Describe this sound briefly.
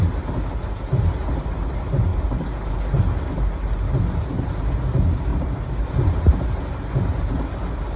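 Heavy thunderstorm rain beating on a vehicle while strong gusty wind buffets it, heard from inside the cabin.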